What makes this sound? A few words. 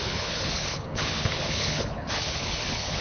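spray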